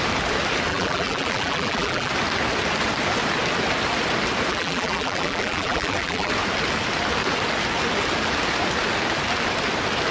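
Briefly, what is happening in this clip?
Steady, even rain: a dense hiss with many fine drop ticks scattered through it, unchanging throughout.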